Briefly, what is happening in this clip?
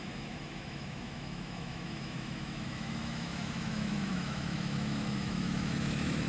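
Diesel engine of a fully loaded Hino 500 wing-box truck labouring up a steep climb.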